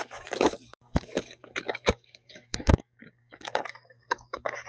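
Hands opening a cardboard product box: cardboard crackling and scraping in quick irregular clicks as the flap is opened and a foam tray is slid out, with one sharper knock a little before three seconds in.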